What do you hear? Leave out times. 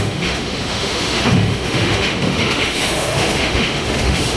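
Fishing vessel deck machinery running loud: a steady rumbling din with irregular metallic clatter and squeals.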